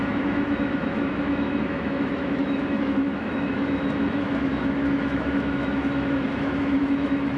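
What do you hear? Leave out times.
Boeing 777-200's Pratt & Whitney PW4000-series turbofans at low taxi power: a steady jet whine with a low hum as the airliner rolls past.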